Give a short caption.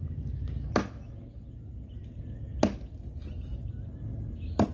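Knife chopping raw meat on a round wooden chopping block.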